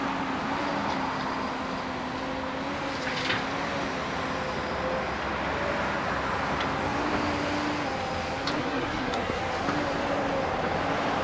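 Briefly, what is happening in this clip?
Komatsu PC240LC excavator running as it works: a steady diesel-and-hydraulic drone whose pitch dips and rises slightly as the load changes.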